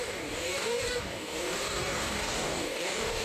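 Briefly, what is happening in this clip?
FPV racing quadcopter's electric motors and propellers whining, heard from the camera on the drone itself.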